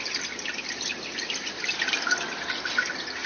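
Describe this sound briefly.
Water lapping and dripping against a harbour pier.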